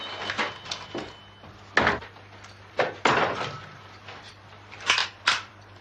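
A handful of sharp bangs, each with a short echo: one about two seconds in, another about a second later, and a quick pair near the end.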